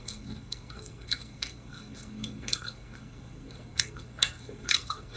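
Soft, wet chewing of a mouthful of sweet potato pizza, a string of short mouth clicks and smacks, a few louder ones about four seconds in.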